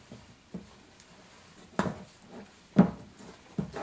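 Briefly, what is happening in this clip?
Handle end of a plastic spoon stirring stiff bread dough in a glass mixing bowl: irregular soft knocks and clicks against the glass, with four louder knocks spread through.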